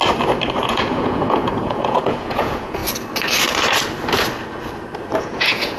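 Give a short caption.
Plastic LEGO pieces being handled and pressed: scattered faint clicks and taps, with fingers rubbing on the plastic.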